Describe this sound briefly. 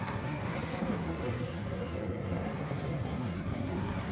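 Engine and road noise heard from inside a moving city bus: a steady low drone with a faint, constant whine above it.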